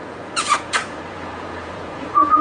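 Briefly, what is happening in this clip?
A person calling the puppies.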